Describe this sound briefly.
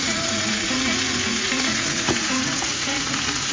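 Fried chicken pieces and sliced peppers and onion sizzling in sauce in a frying pan, stirred with a metal ladle and tossed in the pan.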